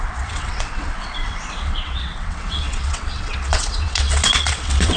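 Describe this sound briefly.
Footsteps, irregular sharp steps, with a few short bird chirps over a steady low rumble.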